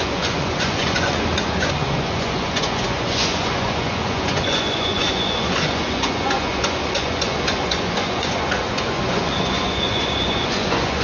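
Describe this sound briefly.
Busy night-market din: a steady wash of background noise broken by many sharp knocks and clatter.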